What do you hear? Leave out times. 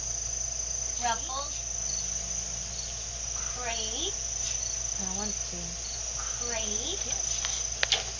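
Steady high-pitched chirring of crickets over a low steady hum.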